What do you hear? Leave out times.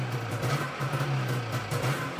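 Yamaha Phazer II snowmobile's freshly rebuilt fan-cooled two-stroke twin running steadily under its own power, a rapid even firing whose speed wavers slightly.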